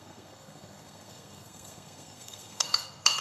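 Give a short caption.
Metal spoon scraping and clinking against a small ceramic bowl as the yeast mixture is tipped out.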